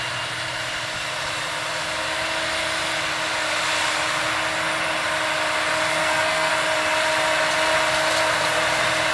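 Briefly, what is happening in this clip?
New Holland T7.290 tractor's six-cylinder diesel engine running under load while pulling a Horsch Serto 12 SC seed drill through tilled soil, with a steady whine over the engine noise.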